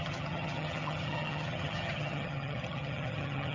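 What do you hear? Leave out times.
Engine running steadily at an even pitch, given as the sound of a model walk-behind tractor.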